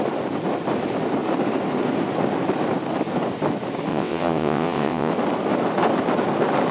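A motorised river pirogue running steadily under way: the drone of its outboard motor mixed with wind buffeting the microphone and water rushing past the hull.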